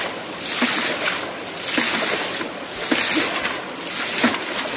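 Water splashing over and over as a shallow stream pool is bailed out with a plastic container, about one scoop-and-throw a second. The pool is being emptied to get at the fish trapped in it.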